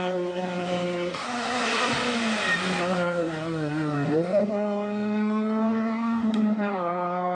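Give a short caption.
Rally car engine revving hard through the gears, its pitch climbing and dropping with each shift.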